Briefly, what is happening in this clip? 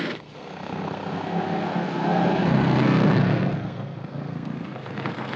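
Motorcycle engines running as the machines ride off along a road.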